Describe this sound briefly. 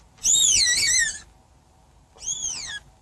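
A spotted deer fawn calling: four high, thin, squealing cries.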